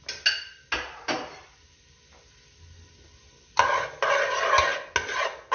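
Onion frying gently in pork lard in an aluminium pot, with a faint sizzle. A metal spoon taps the pot twice about half a second in, then from about three and a half seconds in scrapes the pot in rhythmic stirring strokes, about two a second.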